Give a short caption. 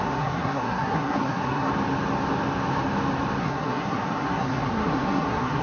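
Engine-driven water pumps on fire-service trucks running steadily, pumping floodwater out of a flooded underpass.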